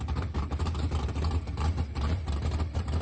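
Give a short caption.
A race car's carbureted V8 running loudly at a steady idle.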